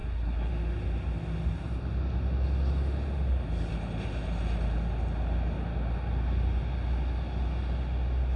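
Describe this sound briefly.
Steady low rumble of airport ambience: distant jet aircraft engines and ground traffic mixed with wind noise.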